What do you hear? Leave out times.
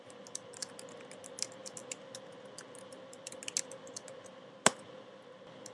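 Typing on a computer keyboard: irregular runs of faint key clicks.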